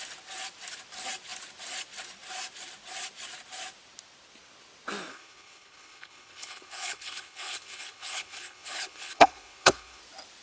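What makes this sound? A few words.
bow saw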